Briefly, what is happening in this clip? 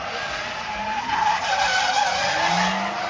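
A Ford Mustang's engine revving up and down while its rear tyres squeal in sustained, wavering screeches as it spins donuts.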